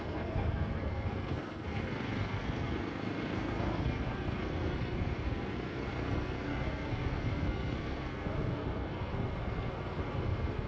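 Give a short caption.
Hero XPulse 200 4V's single-cylinder 200 cc four-valve engine running steadily while the motorcycle rides along, mixed with steady wind and road noise at the rider's camera.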